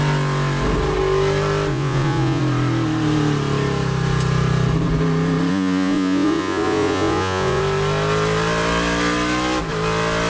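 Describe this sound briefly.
Chevrolet Nova race car's V8 engine at racing speed, heard from inside the cockpit.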